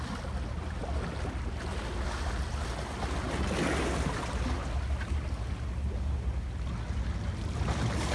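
Seaside ambience: wind rumbling on the microphone over small waves washing against rocks, the wash swelling louder about three and a half seconds in and again near the end.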